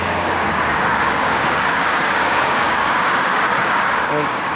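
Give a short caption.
Road traffic going by.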